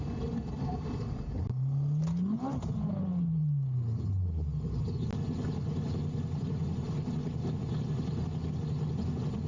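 A motor vehicle's engine runs steadily under road and wind noise. About one and a half seconds in, an engine note rises sharply in pitch, then sinks back down over the next couple of seconds.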